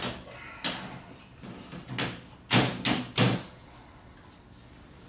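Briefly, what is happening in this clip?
A plastic bed slat being fitted onto a metal platform bed frame: a run of knocks and clatters as it is pushed down under the frame's hooks.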